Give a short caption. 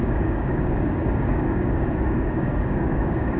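Steady cabin noise inside an Airbus A321 on approach: a continuous low rumble of engine and airflow, with a faint steady hum above it.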